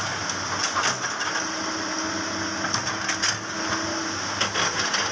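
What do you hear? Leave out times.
Komatsu PC200 hydraulic excavator's diesel engine running steadily as the machine works.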